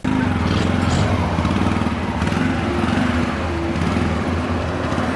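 A small engine running steadily at idle.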